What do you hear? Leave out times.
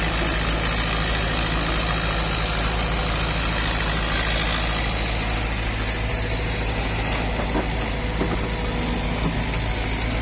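Hitachi crawler excavator's diesel engine running steadily while the machine digs and loads soil.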